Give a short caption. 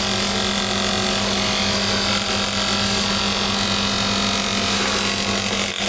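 Handheld Norstar Magnessage magnetic massager running, its small motor humming steadily as it is pressed against a cat's fur.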